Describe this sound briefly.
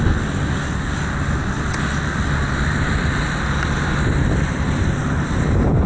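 Strong wind buffeting the microphone over the low hum of a T-Rex 450 Pro electric RC helicopter's rotor as it hovers low and sets down.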